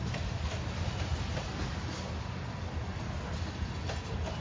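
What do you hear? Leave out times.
Freight train of covered hopper cars rolling past: a steady low rumble of steel wheels on rail.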